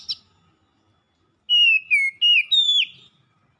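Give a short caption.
Oriental magpie-robin singing: two loud phrases of clear whistled notes, most of them sliding down in pitch.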